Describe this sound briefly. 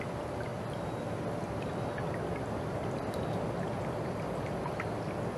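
Small forest stream flowing and trickling steadily, with scattered faint high ticks and a faint steady tone underneath.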